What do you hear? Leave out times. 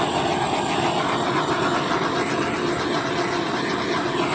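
Small handheld torch burning with a steady hissing flame as it is passed over wet acrylic pour paint to heat and smooth the surface.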